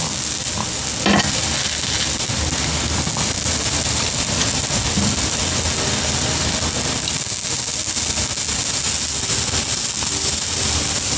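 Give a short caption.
Food sizzling in a pan, a steady crackling hiss.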